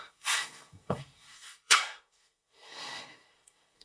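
A person moving about and handling things at a workbench: a few soft knocks and one sharp click in the first two seconds, then a short rubbing noise about three seconds in.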